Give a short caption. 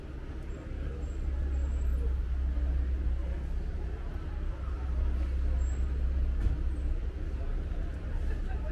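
Street traffic.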